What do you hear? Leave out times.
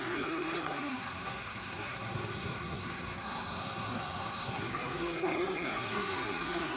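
Huina RC excavator's electric motors whining in several spells as the boom, arm and bucket move, each whine rising, holding steady and dropping away, over the scrape and crunch of the bucket in loose soil.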